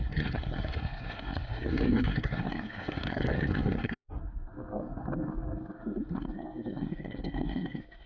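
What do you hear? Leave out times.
Sea water sloshing and gurgling around a camera while snorkelling, a muffled, churning noise that rises and falls.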